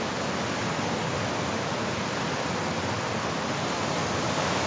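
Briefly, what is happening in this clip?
Ocean surf breaking and washing into the shallows.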